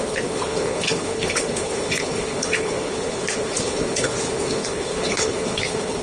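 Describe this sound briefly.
Mother cat licking and grooming her newborn kittens.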